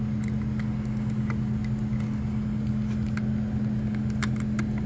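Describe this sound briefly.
Steady low hum of running walk-in cooler refrigeration equipment, with scattered light clicks of a screwdriver tip against a dial thermometer's metal bezel.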